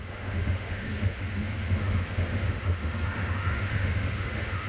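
Aerial fireworks shells exploding: a sharp bang right at the start and another near the end, over a continuous low rumble of booms.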